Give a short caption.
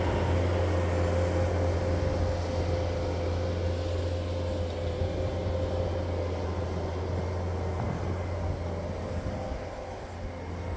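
Bobcat skid-steer loader's diesel engine running as the machine drives up close, with a steady whine over the low engine hum.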